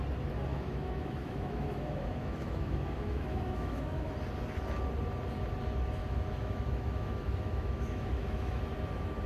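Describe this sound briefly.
Steady machinery rumble of a foundry hall, with a constant hum.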